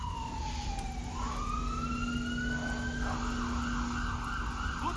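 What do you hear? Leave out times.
A siren wailing, its pitch sweeping slowly up and down, over a steady hiss.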